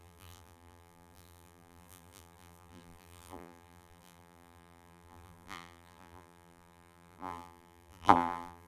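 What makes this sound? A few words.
knife chopping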